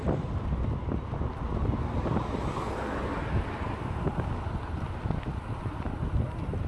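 Wind rushing over the microphone of a camera on a moving bicycle: a steady low rumble with scattered small knocks, and a swell of hiss around the middle.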